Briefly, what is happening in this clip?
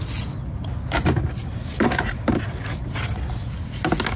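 Plastic oil filter cap handled in gloved hands while its old rubber O-rings are prised off: scattered light clicks and taps.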